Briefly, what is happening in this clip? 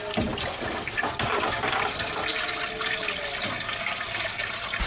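Water running or being poured, with a few small clicks and knocks.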